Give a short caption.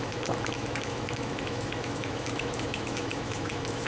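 Two cats licking a frozen treat on a stick: quick, irregular wet licking clicks over a steady low room hum.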